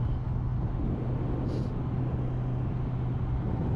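2019 Kawasaki Z900's inline-four engine running steadily while the motorcycle cruises at low speed, with wind noise rushing over the helmet-mounted microphone.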